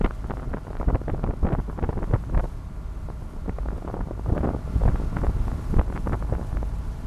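Water rushing and splashing irregularly along the hull of a small harbour cruise boat under way, mixed with wind buffeting the microphone as a steady low rumble.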